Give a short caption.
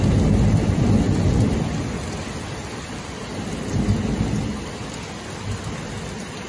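Rolling thunder over pouring rain.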